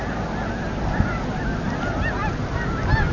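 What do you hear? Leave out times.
A large flock of geese honking, many calls overlapping without pause.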